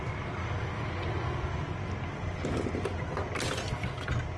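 Steady low background hum, with a few light clicks and taps in the second half from hands handling the open welding inverter's circuit board and wiring.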